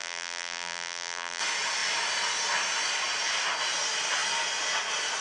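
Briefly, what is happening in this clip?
Model steam locomotive sound-decoder audio from an OO gauge layout: a steady hiss of steam.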